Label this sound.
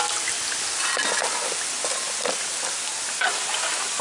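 deep frying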